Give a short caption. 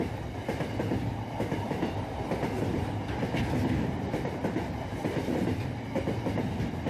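Freight train of open wagons passing at speed, its wheels clattering over the rail joints in a fast, steady rhythm with a continuous loud rumble.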